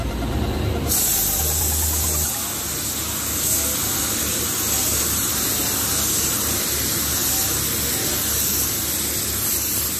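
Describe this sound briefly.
Gravity-feed compressed-air paint spray gun hissing as it sprays.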